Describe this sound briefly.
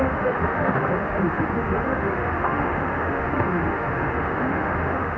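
Weak AM shortwave signal of Radio Congo on 6115 kHz, heard through a communications receiver: a faint voice buried in steady static and hiss. The sound is narrow and muffled, with nothing above the receiver's AM filter.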